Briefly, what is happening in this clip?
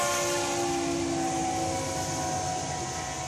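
Lead locomotive of a Norfolk Southern intermodal freight train sounding its multi-tone air horn.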